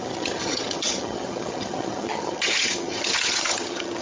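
Knife cutting through a baked dessert topped with peppermint candies, with two short crunching scrapes about two and a half and three and a half seconds in.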